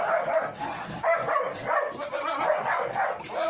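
A dog barking and yelping repeatedly, the barks coming close together in a fast, continuous string while it tussles with a goat.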